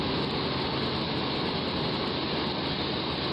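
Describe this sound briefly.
Helicopter engine and rotors running in level flight, heard from inside the cabin: a loud, unchanging drone with a steady low hum.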